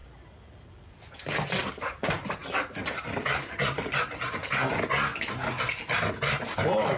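German Shepherd panting hard in rapid harsh breaths while gripping and tugging a stick in bite work, starting about one and a half seconds in.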